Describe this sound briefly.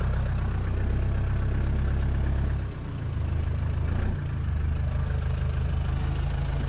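Fendt 308 LSA tractor's diesel engine running steadily while pulling a meadow harrow, heard from inside the cab.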